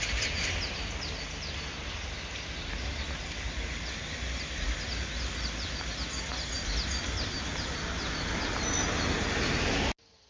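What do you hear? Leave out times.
Outdoor ambience of small birds chirping over and over above a low rumble of wind on the microphone.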